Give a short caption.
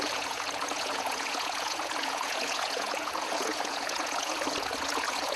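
Shallow creek water rushing over and between mossy rocks, a steady close splashing.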